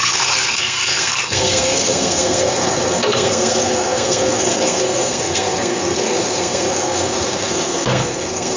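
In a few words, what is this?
water tap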